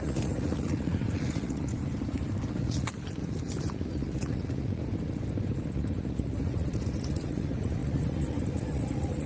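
Steady low rumbling noise with a few faint clicks.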